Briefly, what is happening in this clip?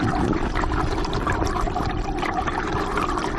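Steady flowing, trickling water in a goldfish tank, heard from under water, with a faint steady hum beneath it.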